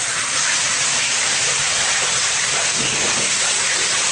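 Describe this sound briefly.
Water rushing and splashing steadily through a turning Archimedes screw hydro turbine.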